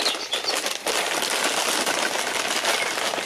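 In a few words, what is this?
plastic bag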